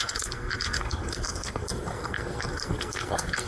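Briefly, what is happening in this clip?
Tortoiseshell cat crunching dry kibble from a bowl.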